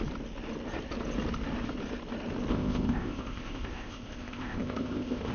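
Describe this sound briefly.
Mountain bike being ridden down a dirt trail: steady tyre and wind noise on the microphone, with frequent knocks and rattles from the bike over the rough ground.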